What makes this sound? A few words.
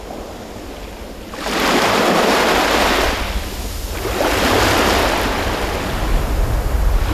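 ocean waves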